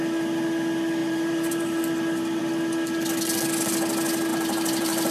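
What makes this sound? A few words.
sandpaper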